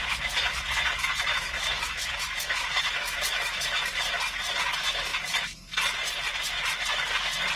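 Steady drone of a Scania truck's engine and road noise heard inside the cab while driving, with a brief dip in level about six seconds in.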